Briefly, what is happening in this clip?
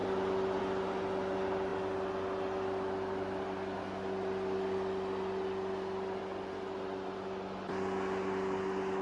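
Electric drum wood chipper running with a steady hum and a few steady tones.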